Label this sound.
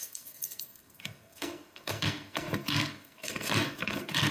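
handling objects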